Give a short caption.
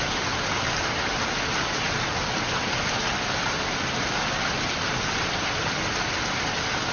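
Steady rain falling on a window pane, a dense, even pitter-patter that does not change.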